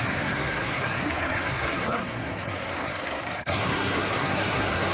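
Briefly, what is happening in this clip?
Scania truck's diesel engine idling steadily.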